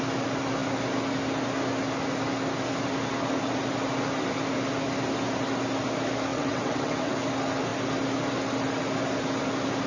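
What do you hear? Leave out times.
Steady machine hum in a metal shop, with a few sharp metal clinks from tools on steel while a heavy workpiece is clamped up on a boring mill table.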